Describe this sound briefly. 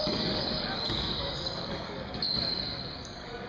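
Basketball bouncing on a hardwood gym floor during a game, with scattered sharp impacts, high sneaker squeaks and indistinct voices echoing around the hall.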